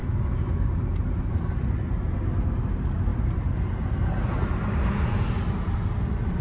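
Road noise inside the cabin of a car moving at highway speed: a steady low rumble of tyres and engine, with a brief swell of rushing noise about four and a half seconds in.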